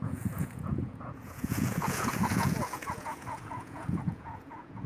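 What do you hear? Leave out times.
A pheasant flushing from cover.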